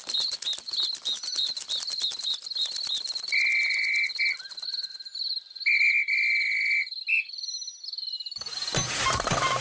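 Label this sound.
cricket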